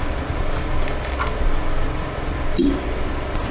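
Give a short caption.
Soft computer keyboard typing: faint, scattered key clicks as code is typed.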